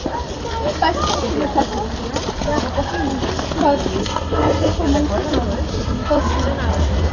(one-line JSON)
{"title": "Kids not listening to their tourguide", "description": "If there is 15 cm of snow on the ground, a snow ball battle is certainly more interesting than a guided tour through Berlin... it is so cold here! but its beautiful...", "latitude": "52.52", "longitude": "13.40", "altitude": "40", "timezone": "Europe/Berlin"}